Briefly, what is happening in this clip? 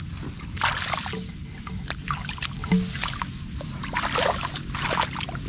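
Shallow field water splashing and sloshing in irregular bursts, with sharp slaps and drips, as hands grab for fish in it.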